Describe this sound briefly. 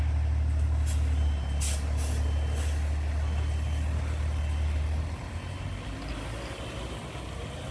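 Fire engine's diesel engine running with a loud steady low drone.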